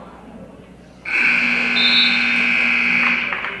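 Gym scoreboard buzzer sounding once, a steady tone of a little over two seconds that starts and stops abruptly, marking the end of the first period of a wrestling match.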